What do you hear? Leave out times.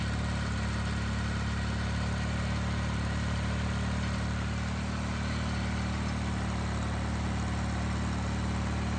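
Deutz-Allis 1920 garden tractor's air-cooled engine idling steadily, running on its newly fitted fuel pump.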